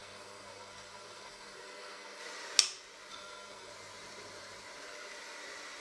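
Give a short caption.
Electric hand mixer running steadily, its beaters working a thick mixture in a stainless steel bowl.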